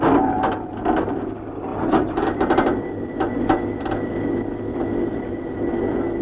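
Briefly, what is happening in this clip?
Tower crane machinery clattering and whirring in a dense, rapid rattle.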